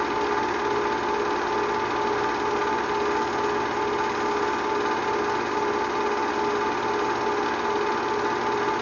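Film projector running: a steady mechanical whir with a fine, rapid clatter and a constant hum.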